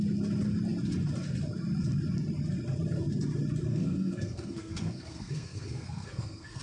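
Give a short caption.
Diesel engine of an AYCO-bodied Mercedes-Benz bus, heard from inside the passenger cabin, pulling the bus along under load.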